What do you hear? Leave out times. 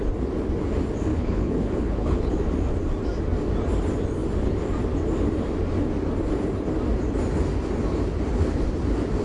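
Yekaterinburg metro train (81-717/714 cars) running through the tunnel, heard from inside the carriage: a loud, steady rumble of wheels on rail and running gear.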